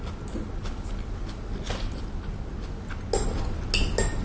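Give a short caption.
Metal chopsticks clinking against a ceramic bowl.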